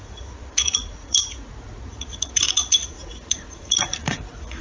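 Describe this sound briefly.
Wooden lace bobbins clicking against one another as pairs are crossed and twisted in bobbin lacemaking. The light clicks come in irregular clusters, with a few louder knocks.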